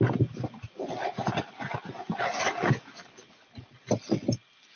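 Irregular rustling, crinkling and knocks of bubble-wrap packaging and a glass beer bottle being handled and lifted out of a cardboard shipping box.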